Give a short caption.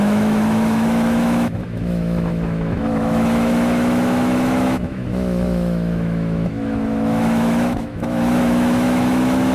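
Car engine and exhaust heard from inside the cabin, accelerating hard through the gears. The engine note climbs steadily in each gear and drops back at every gear change, about a dozen times.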